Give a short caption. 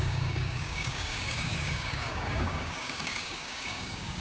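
Kutan cordless mini hedge trimmer running, its reciprocating blades buzzing as they cut through leafy hedge branches.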